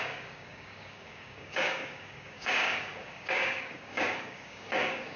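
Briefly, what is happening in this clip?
Kitchen knife chopping ingredients: nine separate sharp knocks at an uneven pace, each fading quickly.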